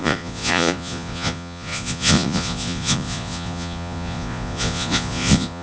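Scattered metallic clanks and knocks, about eight in all, as a removed motorcycle muffler and exhaust pipe are handled and set down on the ground.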